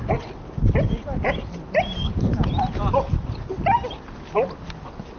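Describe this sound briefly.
Young German Shepherd barking in short, fairly high calls while being worked up in protection training.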